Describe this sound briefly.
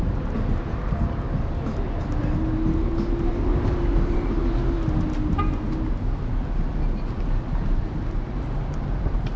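Steady low rumble of wind buffeting and road noise picked up by a GoPro on the handlebars of an electric scooter riding city streets, with traffic around.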